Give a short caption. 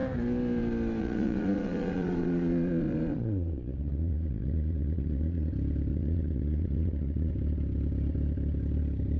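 Straight-piped sport bike exhaust, loud.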